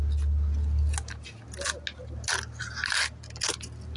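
Plastic wrapper and foil lid of a Fun & Joy chocolate egg being peeled off by hand: several short crinkling rips, with a longer one about three seconds in.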